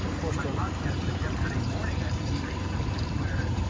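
Honda 115 four-stroke outboard motor running steadily at low speed, with water washing along the hull. The motor sounds smooth: it was freshly tuned.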